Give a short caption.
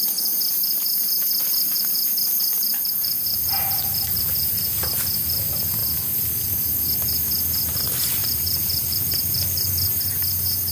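A chorus of night insects keeps up a steady, fast-pulsing high trill.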